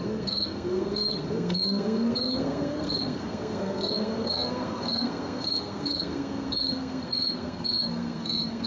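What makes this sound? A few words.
cricket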